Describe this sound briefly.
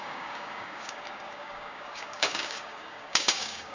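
A kitchen fan runs steadily as the hot oven is opened.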